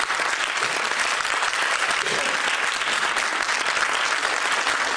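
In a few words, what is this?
applause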